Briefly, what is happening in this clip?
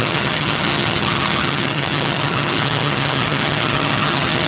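A vehicle's engine running under way, with steady road and wind noise, heard from inside the cab.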